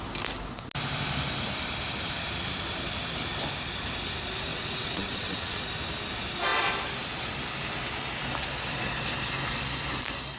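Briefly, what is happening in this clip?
Bedford six-wheeler truck's engine idling steadily.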